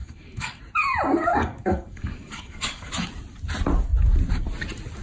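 Pomeranian puppy giving one high, falling whine about half a second in, amid short clicks and scuffles, in excitement at greeting its owner coming home.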